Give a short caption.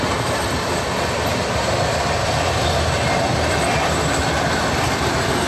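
Express train running at speed, heard from an open coach door.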